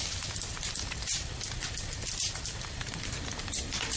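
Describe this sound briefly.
A thin stream of sunflower oil pouring into a wok.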